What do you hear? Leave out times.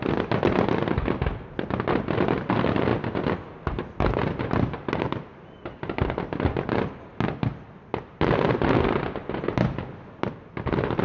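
Aerial fireworks shells bursting in rapid, dense volleys of bangs.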